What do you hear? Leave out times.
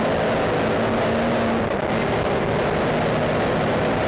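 Thunder Saloons race car's engine at racing speed, heard from the onboard camera: loud and steady.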